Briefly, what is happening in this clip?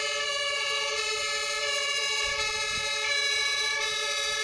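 Two-tone fire engine sirens (German Martinshorn) from several vehicles sounding at once, their high and low notes overlapping into one steady, unbroken chord.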